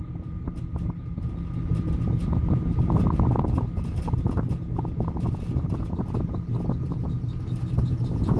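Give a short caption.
Aerial cable car running along its cables: a steady low hum with wind noise on the microphone, and scattered clicks and knocks as the cabin passes a steel support tower.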